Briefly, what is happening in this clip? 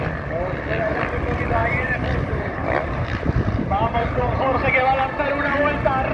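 Several motocross bikes' engines revving up and down as riders race and jump the track.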